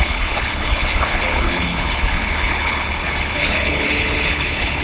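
Motorbike riding along a rough dirt road: a steady low rumble of wind and engine on the bike-mounted microphone, with small jolts from the bumpy surface.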